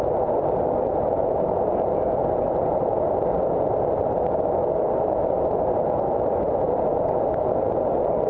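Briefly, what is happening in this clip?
Steady rushing flight-deck noise inside a Boeing 747-400 cockpit in flight, the airflow over the nose and windows on the descent. It holds one even level throughout, with no voices.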